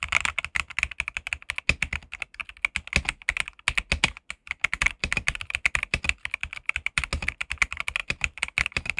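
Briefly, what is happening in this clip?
Feker IK75 V3 gasket-mount mechanical keyboard with a polycarbonate plate being typed on quickly in a typing test: a continuous stream of keystroke clacks.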